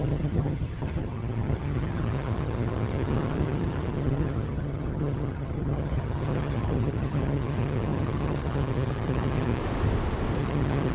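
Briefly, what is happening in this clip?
Rough sea surf breaking and washing over shoreline rocks, with wind buffeting the microphone: a steady rush of noise without pause.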